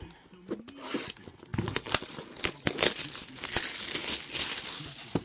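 Plastic wrapping crinkling and tearing, with sharp little taps of cardboard trading card boxes being handled.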